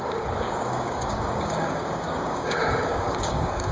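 Outdoor street ambience: a steady rushing noise with a fluctuating low rumble, a few faint clicks and a slightly louder swell about three seconds in.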